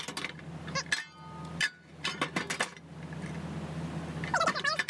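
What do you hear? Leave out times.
Metal clinks and clanks as a sheet-steel frame piece and locking pliers are handled and shifted on a steel workbench, with a steady low hum underneath.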